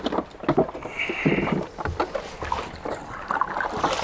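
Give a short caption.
Handling noises in a small fishing boat.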